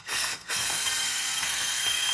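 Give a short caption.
Milwaukee cordless drill-driver backing out bolts. It gives a couple of short bursts.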